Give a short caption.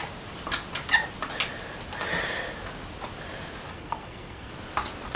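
Scattered small clicks and taps of hands working plastic parts and wiring on an RC truck chassis.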